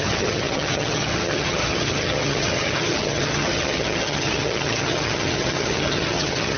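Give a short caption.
Steady splashing of running water, with a steady low hum underneath.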